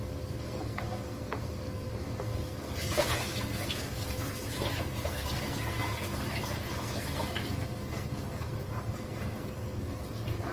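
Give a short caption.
Wooden spoon clicking and scraping against a steel grinder jar.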